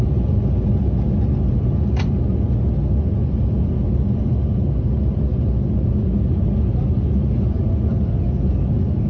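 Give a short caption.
Airliner cabin noise heard at a window seat over the wing.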